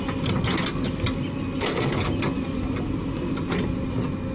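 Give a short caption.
JCB 3DX backhoe loader's diesel engine idling steadily.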